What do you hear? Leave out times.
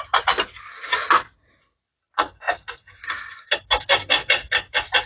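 Small hand tool scraping and picking caked grime off a metal exhaust heat shield.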